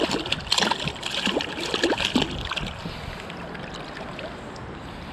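A brown trout thrashing and splashing in shallow river water at the angler's hand for about the first three seconds, then the steady rush of the flowing river.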